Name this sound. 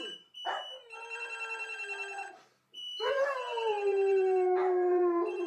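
dog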